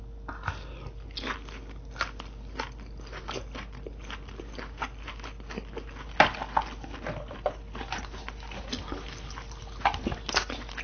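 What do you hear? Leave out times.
Close-miked chewing and biting of steamed lobster meat.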